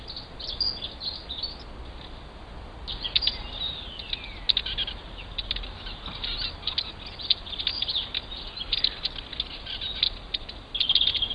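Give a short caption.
Small garden birds chirping and twittering: many short, high calls, faint, over a steady background hiss from a camera trap's microphone.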